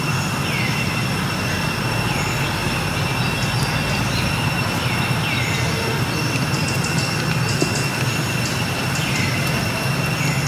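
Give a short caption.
Outdoor ambience.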